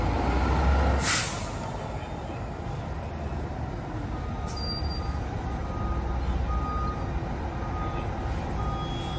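Fire department rescue squad truck backing up: its engine running heavily, a short burst of air-brake hiss about one and a half seconds in, then the back-up alarm beeping about once a second.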